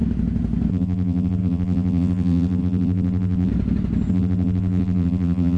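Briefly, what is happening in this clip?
ATV engine running steadily for the whole stretch.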